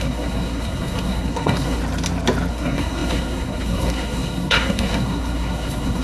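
Wooden spoon stirring a simmering stew in a large aluminium pot, the sauce bubbling and squelching under the spoon. The spoon knocks against the pot a few times, the loudest about four and a half seconds in with a short metallic ring.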